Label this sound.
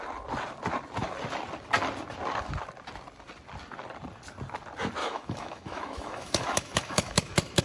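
paintball marker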